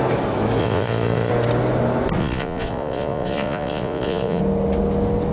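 A vehicle engine running with a steady hum. A single sharp crack a little over two seconds in is the loudest sound, followed by several fainter clicks.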